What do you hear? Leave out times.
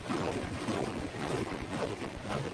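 Multiple rocket launcher ripple-firing a salvo.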